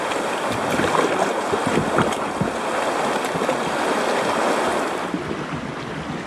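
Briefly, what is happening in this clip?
Rushing, splashing water of a shallow river rapid around a kayak's hull, with scattered small knocks and splashes.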